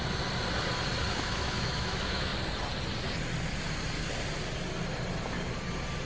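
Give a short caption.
Steady, even hiss of hospital-room background noise, with a faint thin steady tone running through it.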